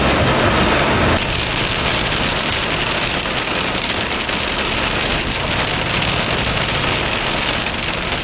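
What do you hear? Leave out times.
Extremely heavy rain pouring down steadily on and around a truck, a dense even hiss, with a low hum of the vehicle underneath.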